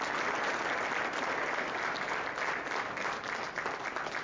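Audience applauding, many hands clapping at once, beginning to die down near the end.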